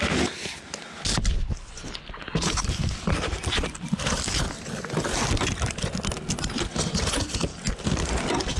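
Handling noise from a GoPro action camera being picked up and held: irregular knocks, bumps and scrapes of a hand gripping the camera right at its microphone, with a sharp knock about a second in.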